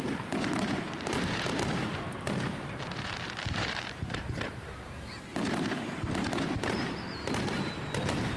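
Aerial firework shells bursting one after another in a dense run of bangs and crackle, growing heavier about five and a half seconds in. A thin high whistle glides slowly downward near the end.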